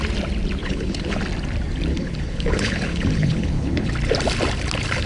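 Water splashing and sloshing as a hooked sea bass thrashes at the surface while it is played in, with short splashes coming and going over a steady low rumble.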